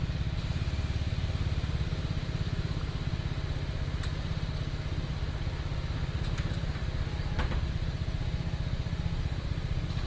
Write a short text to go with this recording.
Morning in the village center of small village, Traffic sound